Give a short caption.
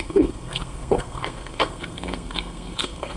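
A person biting and chewing crunchy food.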